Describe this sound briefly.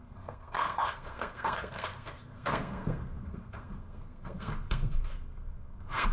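Trading-card boxes and packs being handled and set down: scattered knocks and taps.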